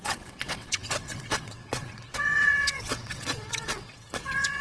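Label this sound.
cat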